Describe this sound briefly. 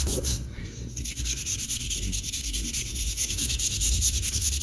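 Vine charcoal scratching and rubbing across drawing paper in short, irregular strokes with brief pauses.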